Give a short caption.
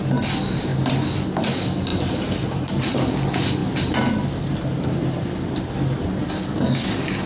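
A metal spoon stirring and scraping urad dal and dried red chillies as they dry-roast in a pan with no oil, giving many quick irregular clinks of metal on the pan.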